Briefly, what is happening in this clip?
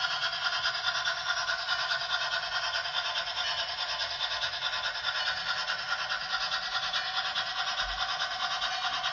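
On30-scale model steam locomotive and log cars running along the layout track: the steady whirring running noise of the locomotive's motor, gears and wheels on the rails.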